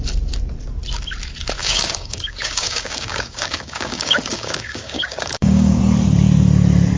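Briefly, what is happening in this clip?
Quail trapped in a plastic basket shuffling and scratching, with short clicks and a few faint high peeps.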